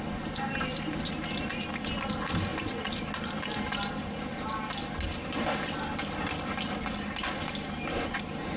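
Capuchin monkey chewing a bratwurst, with wet lip-smacking clicks coming irregularly.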